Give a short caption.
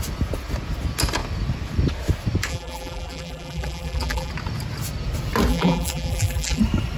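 Hand screwdriver turning the mass airflow sensor's Phillips screws back into the intake housing: a few scattered clicks.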